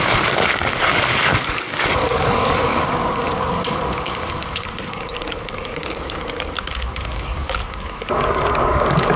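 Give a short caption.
Rustling and crinkling of camping gear being handled, with many scattered clicks and knocks.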